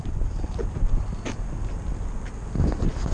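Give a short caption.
Low rumble and irregular knocks and rattles picked up by a camera mounted on an electric bike's handlebars as the bike is handled and moved.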